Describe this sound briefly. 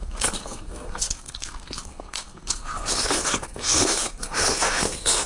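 Close-miked mukbang eating sounds: a person biting food off a skewer and chewing it.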